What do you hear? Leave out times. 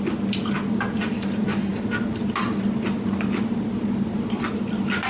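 Close-up sounds of a person eating: chewing, with wet mouth clicks scattered throughout and occasional chopstick taps against a bowl, over a steady low hum.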